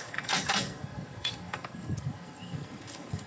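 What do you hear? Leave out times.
Scattered metallic clinks and knocks, some in quick pairs, as a Ford Model A drive shaft is turned and the differential is worked down onto its splines until they engage.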